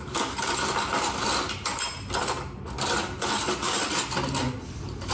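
Kitchen utensils clinking and clattering in a dish rack as someone rummages through it, in many quick, irregular clicks and knocks.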